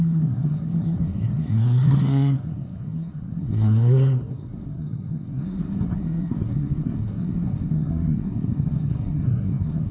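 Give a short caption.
Several dirt-track race car engines running at low speed as the cars lap, a steady engine drone throughout.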